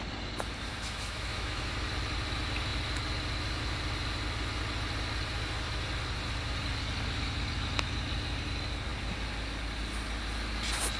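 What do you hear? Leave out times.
A 2006 Cadillac DTS's 4.6-litre Northstar V8 idling steadily.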